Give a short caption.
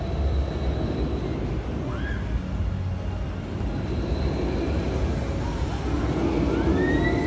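Electric Eel launched roller coaster running: a steady rumble of the train on its steel track.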